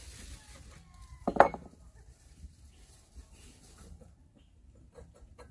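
Light clinks and knocks of a portable propane stove and its metal tripod stand being handled and taken apart. One louder, short sound comes a little under one and a half seconds in, and a few small clicks follow near the end.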